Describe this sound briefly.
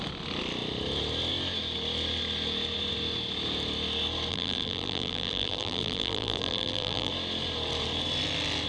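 ATV engines running and revving as the quads ride through snow, the engine pitch rising and falling with the throttle.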